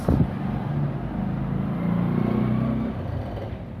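A passing road vehicle's engine, swelling about a second in and fading near the end.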